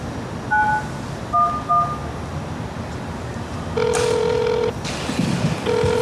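Phone keypad tones dialling 9-1-1: three short beeps, one about half a second in and two close together a second later. Then the ringing tone of the outgoing emergency call through the handset, a short ring and then a longer one.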